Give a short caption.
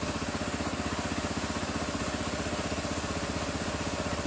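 A 6.5-horsepower gasoline engine driving a belt-driven pressure-washer pump, running steadily under load while the spray gun sprays water.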